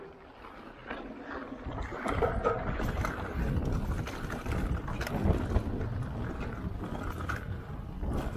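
Rocky Mountain mountain bike riding fast over a rocky dirt trail: a low rumble of wind buffeting the camera's microphone and tyres over the ground, with many short clicks and knocks as the bike rattles over rocks and bumps. It grows louder over the first two seconds as the bike gathers speed.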